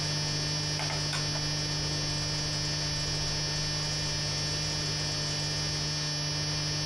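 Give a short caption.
Steady electrical mains hum.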